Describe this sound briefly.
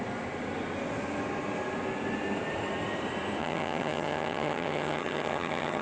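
Keikyu 800 series field-chopper electric train pulling away from a stop, heard from just behind the driver's cab.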